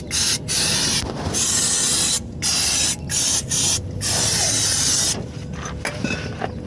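Aerosol spray can hissing in a run of about eight short and longer bursts as it is sprayed over a drum brake's shoes, springs and wheel cylinder. The spraying stops about five seconds in, followed by a few light clicks.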